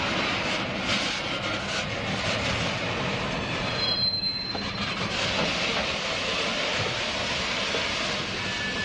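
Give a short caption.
Herzog maintenance-of-way train rolling slowly past, its steel wheels rumbling and clicking over the rail joints.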